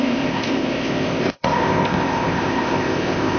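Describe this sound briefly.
CNC double-column vertical lathe turning a large steel workpiece: a steady mechanical drone of the rotating table and the cutting tool working the metal, with a steady hum.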